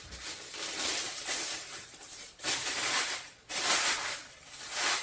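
Packaging being handled: rustling and scraping in about five short surges as a boxed statue's foam-packed parts are pulled out.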